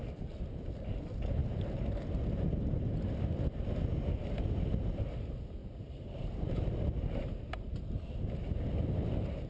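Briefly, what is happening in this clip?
Wind buffeting a helmet-mounted camera's microphone together with BMX tyres rumbling on a paved BMX track, a loud steady rush that swells and eases with speed.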